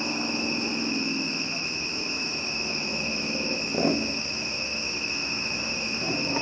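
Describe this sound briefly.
Crickets chirping in a steady, unbroken trill, heard as two constant high-pitched tones.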